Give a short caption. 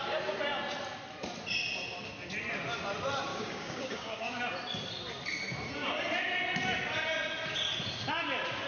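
Handball being bounced and thrown on a sports-hall floor, with short high squeaks of court shoes and players calling out, echoing in the large hall.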